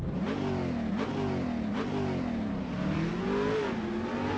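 Car engine revving and accelerating, its pitch rising and falling several times, with sharp blips about one and two seconds in and a longer climb that peaks near the end.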